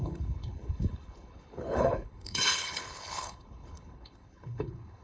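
Raisins poured from a glass bowl into a small frying pan of oil, rattling in for about a second near the middle. Shortly before, the pan scrapes across the cast-iron stovetop.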